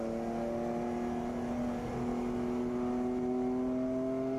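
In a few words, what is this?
car engine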